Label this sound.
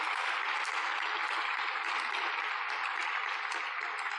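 applause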